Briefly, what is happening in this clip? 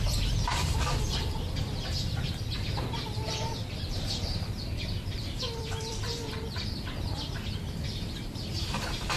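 Red junglefowl clucking, with short calls scattered through, over a steady low rumble.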